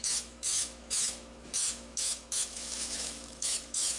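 Extra virgin olive oil cooking spray hissing in quick short spritzes, about two or three a second, with one longer spray a little past halfway.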